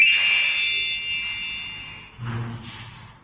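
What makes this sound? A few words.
alarm panel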